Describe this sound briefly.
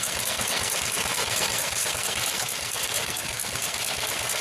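Antique stationary engine running steadily with a fast, even beat, driving belt-powered machinery that clatters along with it: first an old wooden-tub washing machine's gear mechanism, later a pump jack working a cast-iron hand pump.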